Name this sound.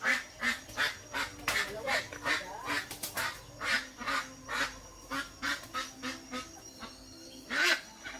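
duck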